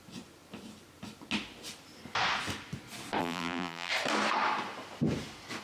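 A thin board template and a hardwood floorboard being handled and lifted off rubber underlay: scraping and rubbing with sharp wooden knocks, then a few heavy footsteps on the floor near the end.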